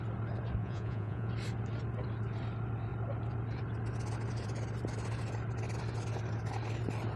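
Pencil scratching across paper in short strokes, busiest from about halfway in, over a steady low hum.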